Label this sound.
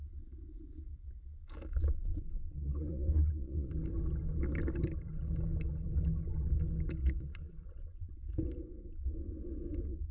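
water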